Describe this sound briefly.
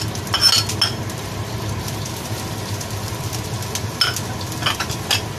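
Chopped shallots tipped from a small glass bowl into a carbon-steel wok.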